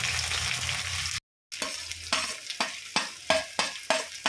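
Sliced onions and green chillies sizzling in hot oil in a kadai. After a short break about one and a half seconds in, a spatula stirs them, scraping the pan several times a second over the sizzle.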